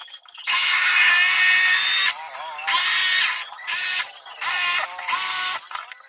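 Electric jigsaw cutting plywood in several runs: one long run of about a second and a half, then four short bursts, the motor whine dropping in pitch each time the trigger is let go.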